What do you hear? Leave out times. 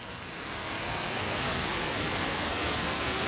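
Radio static hiss from an SDRplay RSPdx receiver tuned on the long wave band, with no station or tone heard.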